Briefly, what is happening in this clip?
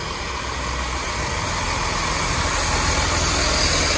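Chiltern Railways diesel multiple unit approaching and pulling into the platform. The sound of its engines and its wheels on the rails grows steadily louder.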